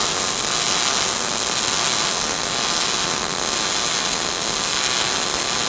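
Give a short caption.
MIG welding arc running steadily as the wire feeds into a horizontal V-groove, laying the first of a two-pass fill.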